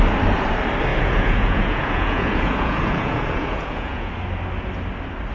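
Street traffic: a passing vehicle, loudest at the start and fading away over a few seconds, over a steady low traffic rumble.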